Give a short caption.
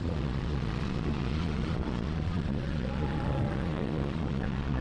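Motorcycle riding through town traffic.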